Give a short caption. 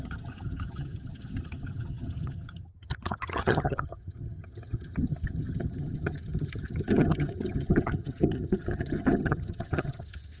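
A scuba diver's breathing heard underwater: bursts of bubbling as each breath is exhaled through the regulator, with quieter stretches between, and small clicks and knocks of gear.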